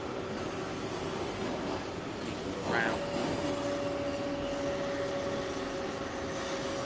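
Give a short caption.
Subway car riding at speed: a steady rumble with a droning tone that slowly drifts in pitch, and a few sharp clicks now and then.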